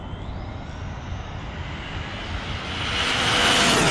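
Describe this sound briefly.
Arrma Limitless V2 RC speed-run car with a Castle 1721 brushless motor on 6S making a full-speed pass, clocked at 143 mph.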